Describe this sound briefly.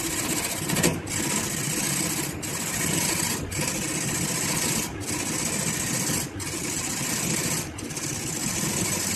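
Wood lathe spinning a wood-and-blue-epoxy blank while a hand-held turning tool cuts it.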